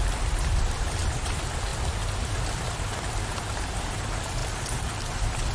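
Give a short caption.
Steady downpour of rain.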